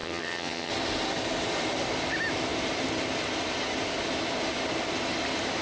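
Steady hum of the 88-foot mothership's engine machinery, with a couple of faint short chirps near the start and about two seconds in.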